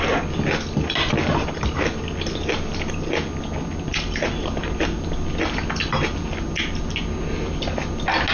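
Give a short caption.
Two people eating close to the microphone: chewing and biting, with frequent short clicks and smacks, over a meal of soft nurungji rice soup, salted seafood and kimchi eaten with chopsticks and a spoon.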